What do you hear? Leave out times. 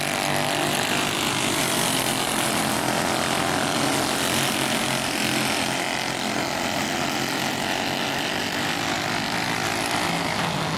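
Racing kart engine at full throttle as the kart laps a dirt oval, its pitch rising down the straights and dropping into the turns, over and over.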